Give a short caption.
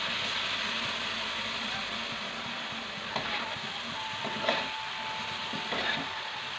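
Sweet potato cubes sizzling steadily in a hot wok as they are stir-fried, with a metal spatula scraping and knocking against the wok a handful of times.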